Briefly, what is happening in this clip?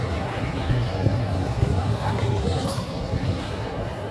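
Basketball bouncing on a hardwood court, with repeated low thumps through the stoppage, under indistinct chatter from players and spectators.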